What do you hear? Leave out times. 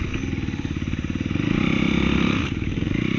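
Honda CRF250R's single-cylinder four-stroke engine being ridden off-road, the throttle rising and falling, with frequent knocks and clatter from the bike over the ground.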